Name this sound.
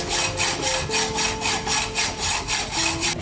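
hacksaw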